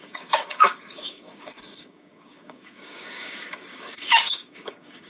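A hand rubbing across the iBook G4's white plastic bottom case, still damp from cleaning, with skin squeaking on the glossy plastic several times. The last squeak, a little past four seconds, is the loudest.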